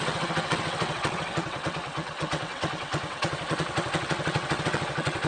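Bored-up Honda Supra X 100 single-cylinder four-stroke engine, fitted with an oversize 52 mm Vario piston and high compression, idling with a fast, even chopping beat of firing pulses, the sound its owner likens to a helicopter.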